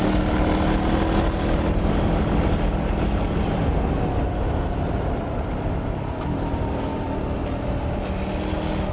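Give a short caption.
KTM 1290 Super Adventure R's V-twin engine running at road speed.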